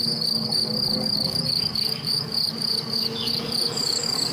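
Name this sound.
cricket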